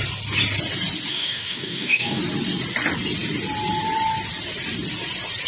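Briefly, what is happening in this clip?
Mutton pieces sizzling in hot oil with fried onions in an aluminium pot, the steel ladle scraping and clinking against the pot as it stirs.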